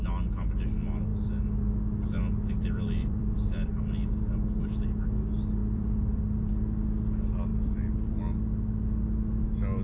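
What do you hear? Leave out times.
Inside the cabin of a BMW M2 Competition cruising at a steady speed: a constant low drone from its twin-turbo straight-six and road noise, under people talking.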